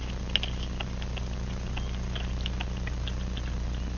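Light, irregular clicks and ticks of steel tweezers and a tiny screw being handled against a pocket-watch movement as the screws go back into its plate, over a steady low hum.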